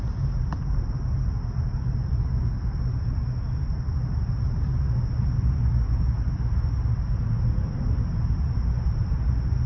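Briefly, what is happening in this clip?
Woodland ambience: insects keep up a steady, high, unbroken drone over a low rumble of wind on the microphone.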